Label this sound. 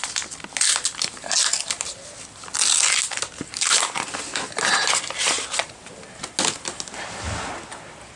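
card pack wrapper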